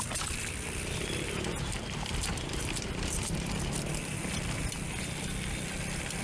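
Mountain bike rolling down a dirt trail: tyres on dirt and leaves, with frequent clicks and rattles from the bike and a steady wind rumble on the microphone.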